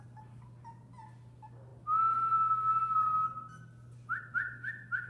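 A person whistling to the puppies: one long, steady whistle, then four short rising whistles in quick succession.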